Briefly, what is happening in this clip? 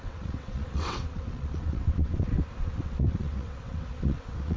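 Honeybees buzzing around an open hive.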